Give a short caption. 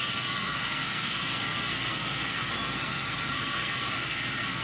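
Steady drone of distant engine-driven site machinery, a low hum with a faint higher whine above it and no distinct knocks or bangs.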